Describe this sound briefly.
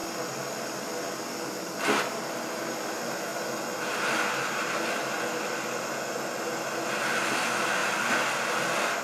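Handheld gas cartridge torch burning with a steady hiss as its flame heats a small metal part.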